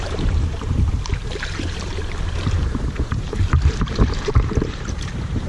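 Seawater rushing and splashing along a boat's hull and around a sailfish held alongside by its bill to revive it, water being pushed over its gills, with a low rumble and wind buffeting the microphone.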